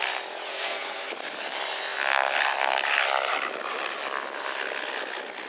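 Radio-controlled model helicopter flying low, its engine and rotor running steadily. It grows louder for about a second, a little after one and a half seconds in.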